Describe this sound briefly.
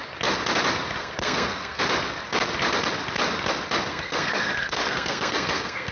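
Aerial fireworks display.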